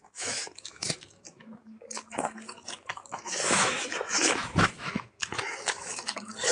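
Close-up chewing of rice and cooked silkworm larvae eaten by hand, with wet mouth clicks and soft crunches in an uneven rhythm. One sharp, loud click comes about four and a half seconds in.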